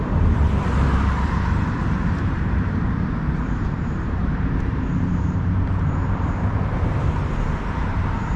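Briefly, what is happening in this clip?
Steady road-traffic noise from running vehicles.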